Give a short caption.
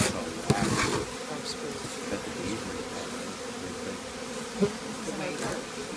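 Honeybees buzzing around an open hive in a steady hum.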